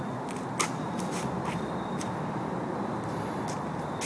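Light footsteps on a leaf-strewn woodland tee area: a handful of soft clicks and crunches in the first two seconds, one sharper than the rest about a second in, over faint steady outdoor ambience with a thin high steady tone.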